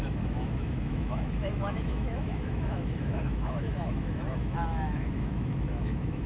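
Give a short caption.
Steady low rumble of an Airbus A319's cabin in descent: engine and airflow noise heard from inside the cabin, with faint passenger chatter over it.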